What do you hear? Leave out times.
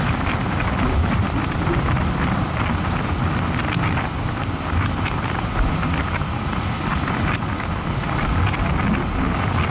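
Wind buffeting the microphone over a motorcycle running at road speed, with tyre and road noise.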